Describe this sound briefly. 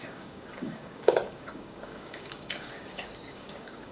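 Nuts being chewed: a scattered run of sharp, irregular crunches and clicks.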